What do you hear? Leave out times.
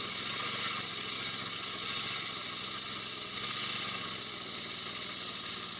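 Homemade portable sawmill.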